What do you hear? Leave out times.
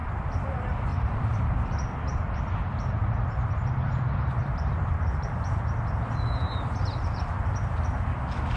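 Steady low rumble of wind buffeting an outdoor microphone.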